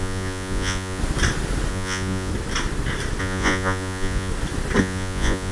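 A string of short, sharp clicks at irregular intervals, about ten over several seconds, over a steady low rumble.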